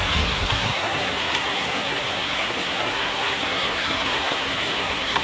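Steady rushing of a mountain stream, with wind rumbling on the microphone during the first second. A few faint crackles from the campfire.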